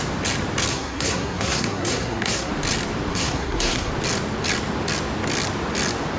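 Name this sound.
ratchet wrench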